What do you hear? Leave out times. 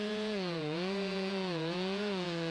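Two-stroke gas chainsaw at full throttle cutting into a dead spruce trunk, its high engine note dipping and recovering again and again as the chain bogs in the wood.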